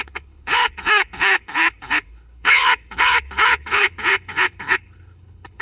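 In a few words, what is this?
duck call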